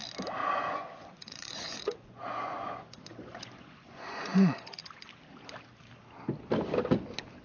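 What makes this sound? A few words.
fishing reel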